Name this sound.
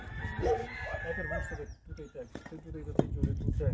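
bird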